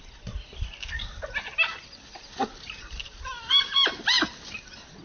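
Yelping and squealing calls as African wild dogs harass spotted hyenas: a few short calls about one and a half and two and a half seconds in, then a louder run of squeals around three and a half to four and a half seconds in, one sliding sharply down in pitch.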